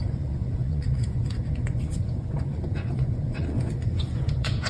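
Small hex key turning tiny screws into a plastic key fob case: faint scratching and light ticks, with a few sharper clicks near the end.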